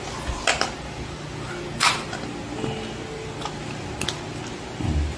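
A few sharp clicks and crackles from a small cream carton being pulled open and squeezed by hands, the loudest about two seconds in, with a soft low thump near the end.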